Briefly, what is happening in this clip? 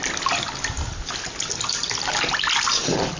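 Water splashing and dripping in a bathtub around a person's legs as they shift in it, with irregular small splashes throughout.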